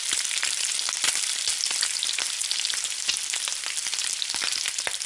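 Bacon strips frying on a flat-top griddle: a steady sizzle with frequent sharp, irregular crackling pops of spitting fat.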